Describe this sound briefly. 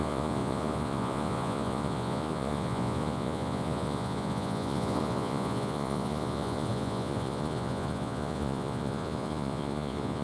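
Steady rushing noise of the sea on the shore, even throughout with a couple of gentle swells.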